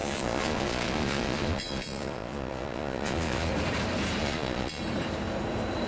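Loaded covered grain hopper cars of a freight train rolling past close by. Steel wheels on rail make a steady rumble, with a sharp clack every two to three seconds.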